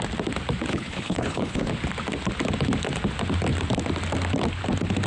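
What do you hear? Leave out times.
Rain falling on lotus leaves.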